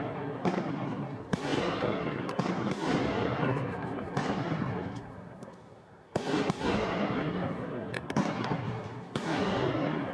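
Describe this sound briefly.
Aerial fireworks display.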